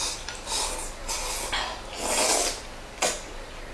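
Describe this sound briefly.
Spicy stir-fried thick rice noodles being slurped and chewed: several slurps.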